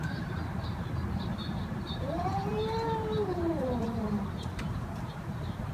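Domestic cat giving one long, drawn-out yowl about two seconds in, rising and then falling in pitch over about two seconds.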